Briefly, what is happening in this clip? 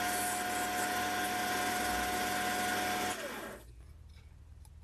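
Small metal lathe spinning up, its motor tone rising and settling.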